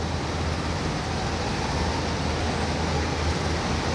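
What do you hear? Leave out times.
Rental go-karts running in the pit lane, a steady low mechanical hum.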